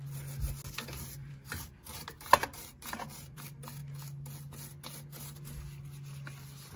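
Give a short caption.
Hand wire brush scrubbing rust off the threaded stud of a car's front sway bar end link, a fast scratchy rasping to free up the seized nut. A few sharp metal clinks come through.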